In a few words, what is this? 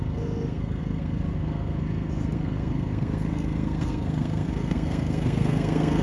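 engine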